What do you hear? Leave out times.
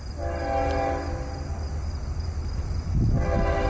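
Norfolk Southern freight locomotive's multi-note air horn sounding two long blasts for a grade crossing, the first part of the long-long-short-long crossing signal, over a steady low rumble. A brief low rumble surges between the blasts.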